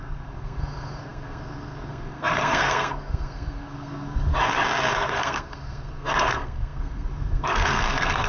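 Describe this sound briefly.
Electric arc welding in short runs.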